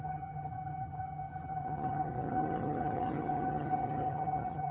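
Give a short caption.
Railway level-crossing warning alarm sounding one steady high tone while a diesel locomotive rolls past with a low rumble.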